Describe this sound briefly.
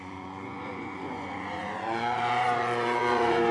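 Engine and propeller of a radio-controlled Taxi 2400 model airplane in flight, buzzing loudly.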